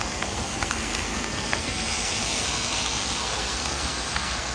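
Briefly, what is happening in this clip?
Heavy rain falling: a dense, steady hiss with scattered small drop ticks and a low rumble underneath.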